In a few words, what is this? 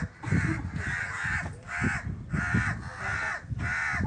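crow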